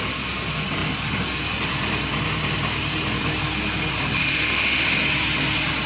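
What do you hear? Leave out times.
Diesel engine of a HOWO garbage compactor truck running steadily at idle.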